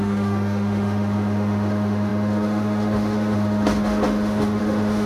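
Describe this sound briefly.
Vehicle engine running steadily while climbing a mountain road.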